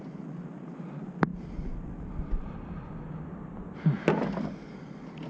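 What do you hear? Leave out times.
Junk being handled and tossed about inside a dumpster: a string of clunks, knocks and rattles.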